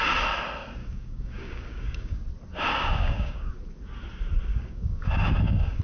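A hiker breathing hard from the uphill climb: three loud breaths about two and a half seconds apart, close to the microphone.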